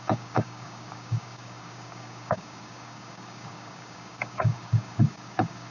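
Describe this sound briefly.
Irregular sharp clicks of a computer mouse, single or in quick runs of two or three, over a faint steady hum.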